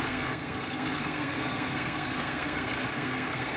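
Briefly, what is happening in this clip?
A steel tractor clutch plate held by hand against an abrasive disc spun by a pillar drill, giving a steady rasping grind of metal on abrasive.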